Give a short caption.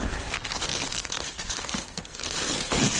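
Hexagonal honeycomb kraft-paper wrapping being torn and pulled off a paddleboard.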